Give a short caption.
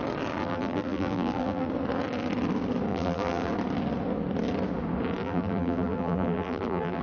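Delta II rocket's first-stage engine and strap-on solid rocket boosters during liftoff and ascent, heard from a distance as a loud, steady rocket noise with crackle.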